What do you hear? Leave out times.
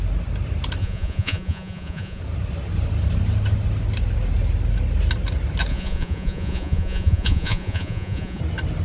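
Scattered light metallic clicks and taps of a small breather fitting, washer and nut being handled and turned by hand, over a steady low rumble.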